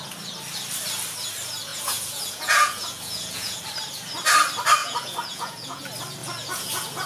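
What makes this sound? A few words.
chicken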